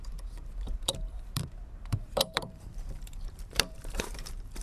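DD26 steering stops, blue snap-on clips, being snapped onto and off an outboard's hydraulic steering: about five sharp clicks spread over a few seconds as they lock in place and come off.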